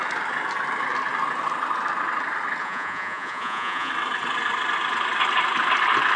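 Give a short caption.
Diesel-hydraulic shunter engine sound from the DCC sound decoder in a Hornby OO-gauge Sentinel 0-6-0DH model, played through a small ESU Sugarcube speaker, its engine note slowly shifting in pitch.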